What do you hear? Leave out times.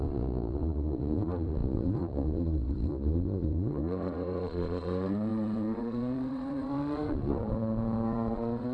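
Honda CBX 1000's inline-six engine through open pipes, accelerating through the gears. Its pitch climbs in several rising runs, each cut off by a sharp drop at a shift.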